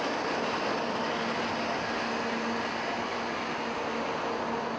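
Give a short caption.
Hikari Rail Star Shinkansen train running along the platform and drawing away.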